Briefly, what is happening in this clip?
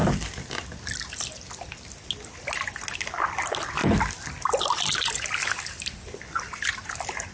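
Kayak paddling on calm water: quiet splashes and drips from the paddle blades, with a few dull knocks.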